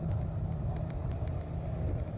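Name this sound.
road traffic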